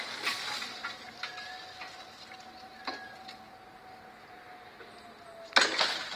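Level-crossing barriers lowering, with a faint steady whine from the crossing equipment. Two loud rushes of noise come at the start and again near the end, with a few light clicks between.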